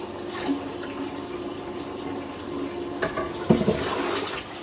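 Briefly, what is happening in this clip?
Kitchen sink tap running while dishes are rinsed, with a few clinks and knocks of crockery.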